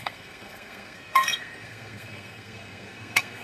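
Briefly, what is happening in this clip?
A steel spoon clinks against a small steel tin and a steel plate as fat is scooped out and spread on a roti. There are four sharp clinks.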